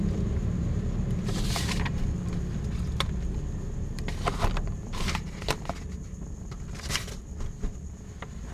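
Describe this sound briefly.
A low rumble that slowly fades, with scattered short clicks and rustles, about six in all, from the kitten moving about on the paper sheet and being handled.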